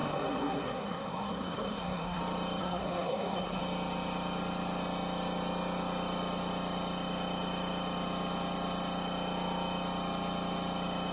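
Air compressor running with a steady hum while a car tyre is filled with air through its valve stem, up to about 38 psi.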